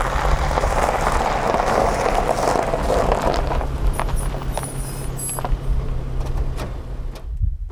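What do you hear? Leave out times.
Car driving on a dirt road.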